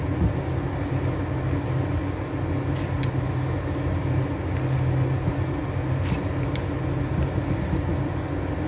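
A steady low hum, with a handful of faint, sharp clicks as small plastic-insulated spade terminals are handled and squeezed.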